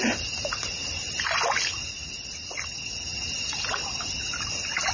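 A few short splashes and drips of water as a hooked catfish is brought in from the water.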